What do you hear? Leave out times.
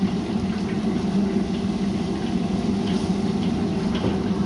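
Steady din of a commercial wok range with its gas burners running, water pouring from the range's tap into a wok, and a few clinks and scrapes of a ladle on a wok.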